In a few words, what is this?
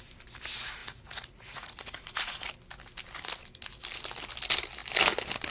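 foil wrapper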